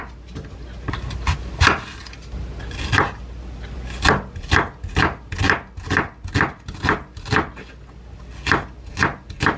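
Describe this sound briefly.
Chef's knife chopping green onion, Korean zucchini and onion on a wooden cutting board.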